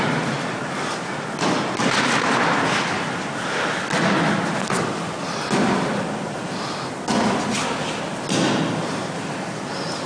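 Boxing gloves landing punches in sparring: about nine sharp slaps and thuds at irregular intervals, including a quick run of three about two seconds in. Each hit echoes and fades slowly in the large hall.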